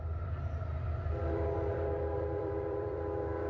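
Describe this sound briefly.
Diesel locomotive's multi-chime air horn sounding a chord.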